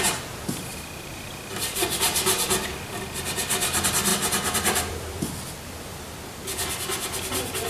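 An oil-painting brush scrubs paint onto the canvas in quick, short, scratchy strokes. It comes in four spells of rapid rubbing, with short pauses between them.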